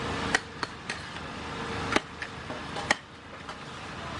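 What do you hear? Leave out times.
Long-handled metal ladle and spatula knocking and scraping against a large black wok while fried flat rice noodles are stirred and scooped out.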